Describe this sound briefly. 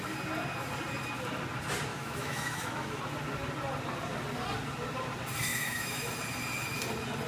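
Busy meat-cutting room: indistinct voices of several workers over a steady machinery hum.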